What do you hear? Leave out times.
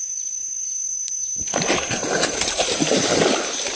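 A steady high-pitched insect whine.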